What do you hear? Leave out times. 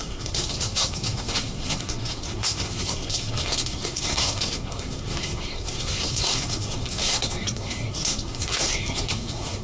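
A 2018 Panini Spectra Football hobby pack's wrapper being flexed and torn open, with irregular crinkles and sharp crackles.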